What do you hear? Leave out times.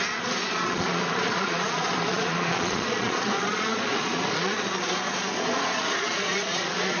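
Several 125 cc two-stroke racing kart engines revving and easing off as a pack of karts laps the circuit, the pitches of the different engines rising and falling over one another.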